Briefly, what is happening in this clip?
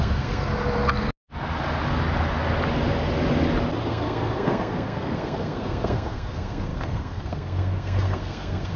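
Honda outboard motor running steadily as the small boat moves under way, mixed with the rush of the wake and wind buffeting the microphone.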